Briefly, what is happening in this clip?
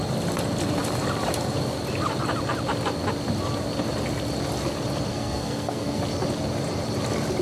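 Young chickens, eleven weeks old, giving a few short clucks and peeps over a steady background hum.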